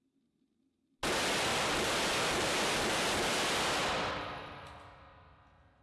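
Rapid gunfire from a 5.56 mm AR-15 short-barrelled rifle fitted with a magnetic recoil buffer, beginning abruptly about a second in. The shots overload the recording into one continuous distorted blast for about three seconds, then the echo rings away over the next two.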